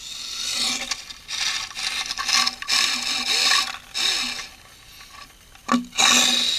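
1:28-scale WLtoys K989 electric RC car driving on rough asphalt, its small motor and gears whining in several swells as the throttle is worked, with tyre noise on the surface. A sharp knock comes about five and a half seconds in, followed by one more swell that fades.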